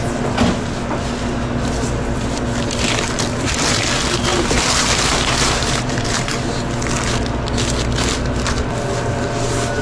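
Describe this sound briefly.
Work sounds behind a sandwich-shop counter: rustling and crinkling, as of plastic or paper being handled, with a few sharp knocks, over a steady machine hum.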